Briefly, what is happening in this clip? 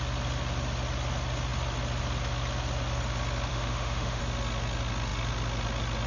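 Belarus 510 tractor's four-cylinder diesel engine running steadily under load, driving a PTO-powered wheat straw chopper. The chopper's rotor and blower add a constant rushing noise as chopped straw is blown into the trailer. The sound stays even throughout.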